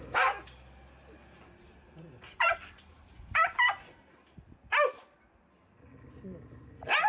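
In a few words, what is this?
dog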